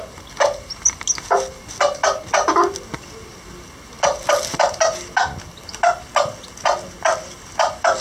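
Lavender Old English Game bantam hen giving short, clipped clucks in irregular runs, with a pause near the middle. These are the food call a mother hen makes to bring her newly hatched chicks to eat.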